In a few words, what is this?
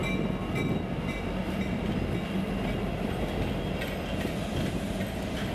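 freight train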